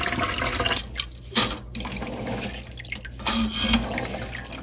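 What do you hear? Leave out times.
Tap water running and splashing into a stainless steel bowl of cut garlic scapes in the sink, with breaks and irregular splashes as the scapes are rinsed.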